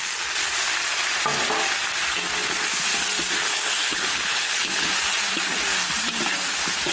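Whole prawns hitting a hot oiled wok with fried garlic and sizzling loudly, starting suddenly as they go in. A metal ladle scrapes and clinks against the steel wok as they are stirred.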